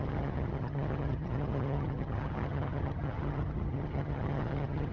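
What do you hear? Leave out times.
Wind noise on the microphone of a camera riding on a motorcycle at road speed, with the motorcycle's running and road noise underneath. It holds steady throughout.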